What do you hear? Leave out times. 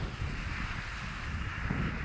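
Wind buffeting the microphone during a fast descent of a snowy ski run.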